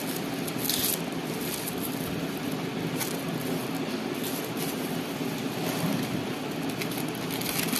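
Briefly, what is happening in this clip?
Crinkling and rustling of a swollen lithium-ion pouch cell's metal-foil electrode layers and plastic separator film as they are peeled apart and unrolled by hand. The crackles are short and scattered, over a steady low hum.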